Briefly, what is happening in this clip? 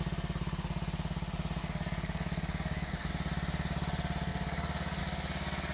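1967 Aermacchi Harley-Davidson Sprint SS 250's single-cylinder four-stroke engine, bored out to take a 74 mm piston, idling steadily.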